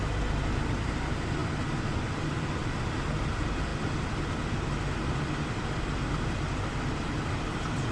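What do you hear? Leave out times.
Passenger train running: a steady low rumble with a faint, steady high whine over it.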